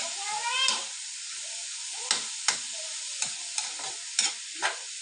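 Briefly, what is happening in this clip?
Diced meat frying in a hot aluminium wok, a steady sizzle broken by irregular sharp clicks and scrapes of a metal utensil stirring against the pan.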